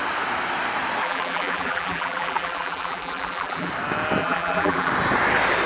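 Steady road traffic noise from passing vehicles, swelling a little about four to five seconds in as a vehicle goes by.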